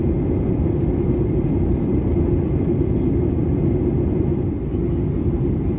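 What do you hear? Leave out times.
Steady cabin drone of a Boeing 737 MAX 9 in flight, heard from a window seat: airflow over the fuselage mixed with engine noise, during the descent. The noise changes tone slightly a few times.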